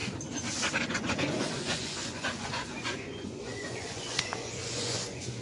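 An Australian Shepherd panting steadily, with faint scattered clicks and one sharp tick a little over four seconds in.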